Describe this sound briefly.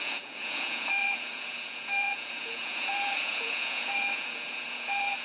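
Shortwave broadcast through a Tecsun PL-660 radio's speaker.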